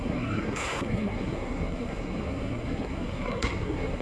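Metal spoon working cake batter: a short squeak and a brief scrape about a second in, then a single sharp click near the end as the spoon knocks against the bowl or tin. A faint steady hum runs underneath.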